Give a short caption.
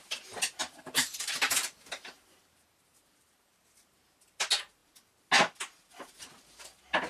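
Plastic vacuum cleaner housing and parts clicking and clattering as they are handled and pried apart.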